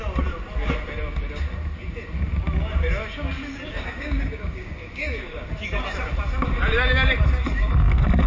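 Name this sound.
voices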